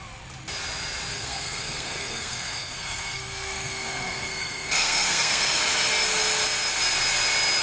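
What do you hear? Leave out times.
A small electric power tool motor, drill-like, running in several stretches cut abruptly one into the next.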